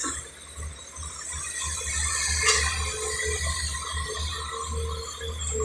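Hydraulic excavator's diesel engine running with a low throb as the machine digs and lifts mud, with one sharp knock about two and a half seconds in.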